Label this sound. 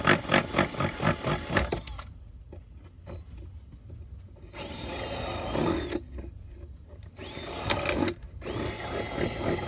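power drill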